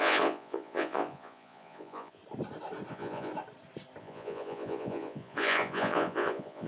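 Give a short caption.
Two-pin marking gauge scratching along hardwood beams as it scribes layout lines, in short scratching strokes.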